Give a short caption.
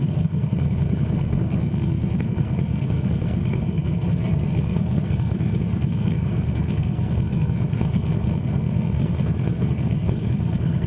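The 357 small-block Chevy V8 of a 1947 Chevy pickup hot rod running steadily while the truck drives, mixed with the rush of wind over a camera mounted outside on the body. The sound stays loud and even, without clear revs or lifts.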